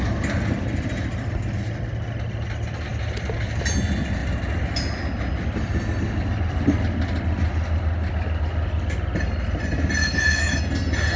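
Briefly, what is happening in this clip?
Freight train tank cars rolling past with a steady low rumble, their wheels squealing high-pitched in several short bouts. The squeal comes from the wheels grinding through the turnout and curve into a siding.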